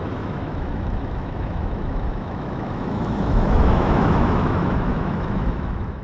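A car driving past on the road, its tyre and engine noise swelling to a peak about three and a half seconds in, then easing off a little.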